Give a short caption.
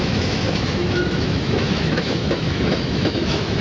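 Covered hopper cars of a freight grain train rolling past close by, their steel wheels running on the rails in a loud, steady rumble threaded with a continual stream of clicks.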